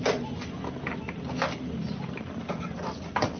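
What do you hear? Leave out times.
Hammer striking a chisel set against the old bearing race on a Toyota Hiace wheel hub, to drive it off the spindle.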